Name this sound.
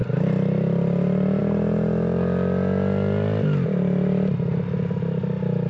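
motorcycle engine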